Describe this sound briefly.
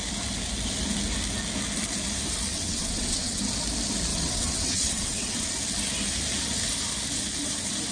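Beef steak sizzling steadily on a hot grill stone.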